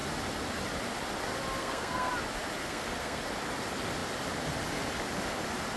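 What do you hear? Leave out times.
Whitewater rapids of the creek below Yosemite Falls rushing over boulders.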